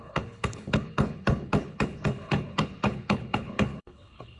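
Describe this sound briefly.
A small hammer tapping on an old electric wood planer's metal body.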